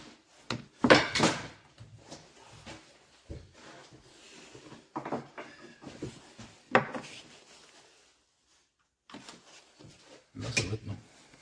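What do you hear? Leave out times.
Scooter engine parts being handled during dismantling at the clutch: irregular knocks and clatters of metal parts.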